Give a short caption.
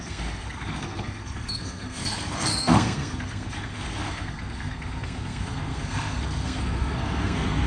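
About six heavy chops of a fish-cutting knife through a large wallago catfish (aattu vaala), irregularly spaced: five in close succession and one more after a pause, over a steady low hum.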